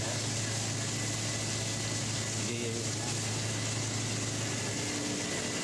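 Chicken deep-frying in a wok of oil over a lit LPG burner: a loud, steady sizzle and burner roar with a low hum under it. The hum drops away about four and a half seconds in.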